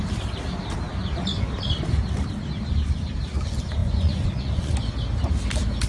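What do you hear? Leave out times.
Chickens clucking over a steady low rumble.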